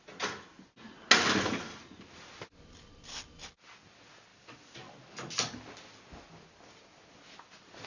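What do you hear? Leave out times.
A quick run of short handling sounds.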